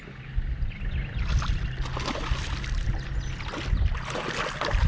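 Water lapping against a bass boat's hull under a low wind rumble. From about the middle on come irregular splashes as a hooked bass thrashes at the surface beside the boat.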